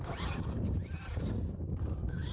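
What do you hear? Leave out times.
R/C monster truck's motors revving hard, with a whining pitch that rises and falls between bursts as the truck is launched and flipped through the air, plus a few sharp knocks. Under it, a constant low rumble of wind on the microphone.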